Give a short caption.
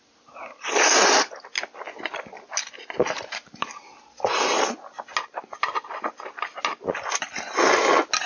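Thin somyeon noodles in cold broth being slurped in several loud, noisy pulls.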